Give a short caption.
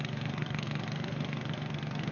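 Garden tractor engine idling steadily, an even low hum with no revving.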